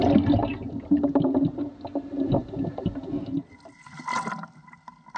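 Water sloshing and gurgling around an underwater camera housing as it breaks the surface, muffled and irregular. After about three and a half seconds it drops to quieter lapping of water at the surface.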